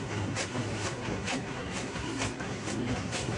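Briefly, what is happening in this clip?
Sneakered feet landing on a foam exercise mat in a quick, steady rhythm during jumping jacks, with a steady low electrical hum underneath.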